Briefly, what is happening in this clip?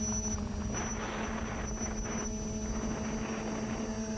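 TBS Discovery quadcopter's electric motors and propellers humming at a steady pitch with a thin high whine above it, the pitch dipping slightly a couple of times as the throttle eases. Several bursts of rushing wind noise come and go across the microphone.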